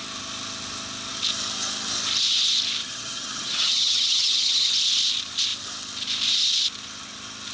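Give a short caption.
Quad bike (ATV) engine running steadily under way on a rough, potholed road, its pitch rising and falling a little with the throttle.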